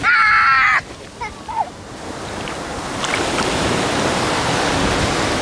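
Shallow surf washing over the sand, the foamy wash swelling over a couple of seconds and then running steadily. Near the start comes a short, loud, high-pitched cry from a child's voice.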